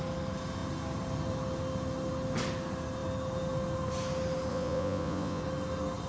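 Automatic car wash tunnel equipment running: a steady machine hum with a constant whine. A brief hiss comes about two and a half seconds in, and a fainter one a couple of seconds later.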